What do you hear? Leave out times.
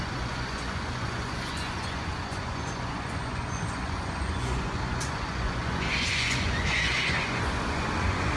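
Sulphur-crested cockatoos screeching.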